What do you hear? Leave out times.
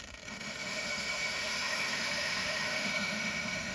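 Air hissing into a car's cooling system through the opened valve of a vacuum coolant refill tool, releasing the vacuum held in the system. The hiss starts suddenly, holds steady.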